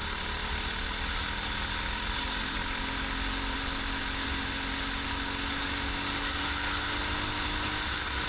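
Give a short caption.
Briggs & Stratton LO206 single-cylinder four-stroke kart engine running at racing speed, its pitch climbing along the straights and dropping sharply for the corners, with a few short knocks.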